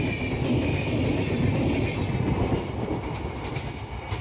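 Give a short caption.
Passenger train's LHB coaches running past at speed, wheels clicking rhythmically over rail joints, with a steady high-pitched ring from the wheels on the rails.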